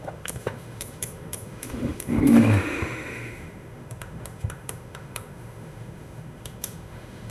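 Irregular small clicks and taps of pens and papers being handled at a desk near the microphones, with a short low vocal sound about two and a half seconds in.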